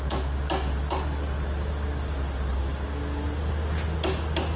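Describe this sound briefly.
Hammer blows on steel at a loader lift-arm pivot as a new bushing is tapped into place. Each blow is short with a brief ring.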